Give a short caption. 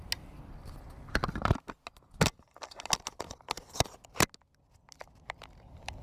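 A bicycle being handled at its rear wheel and chain.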